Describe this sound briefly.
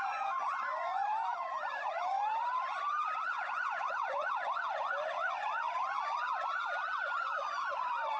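Several Czech police car sirens sounding together.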